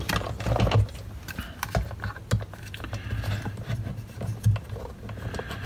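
Irregular light clicks and knocks of plastic as a voltage indicator's test probes and a plug-in socket test adapter are handled and pushed into place.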